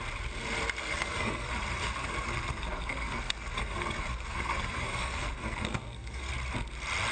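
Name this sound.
car engine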